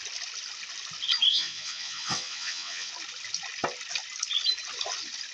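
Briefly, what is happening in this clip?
Pond water splashing and sloshing as a fishing net is hauled through it: a steady watery hiss broken by many short, irregular splashes.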